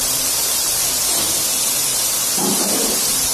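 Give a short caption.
Steady hiss with a few soft thumps and faint chewing and handling sounds from a man eating with his hands.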